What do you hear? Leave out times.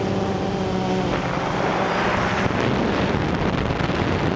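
Multirotor drone's electric motors and propellers whining steadily right at the onboard camera.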